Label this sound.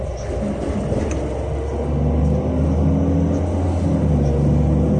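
bus engine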